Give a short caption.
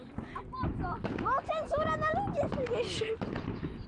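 New Year's fireworks and firecrackers going off: scattered bangs and crackling all through.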